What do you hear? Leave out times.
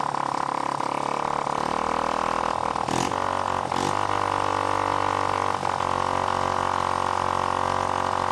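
A 1975 Honda C50's small single-cylinder four-stroke engine running on a bench, lumpy and in need of carburettor adjustment. Its speed shifts several times as the carburettor is adjusted, with two pairs of brief sharp pops along the way.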